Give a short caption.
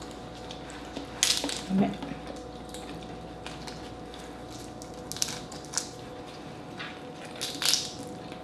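Shellfish being peeled and eaten by hand: scattered short cracks, clicks and wet crackles as shrimp shells are pulled off and mussel shells are handled.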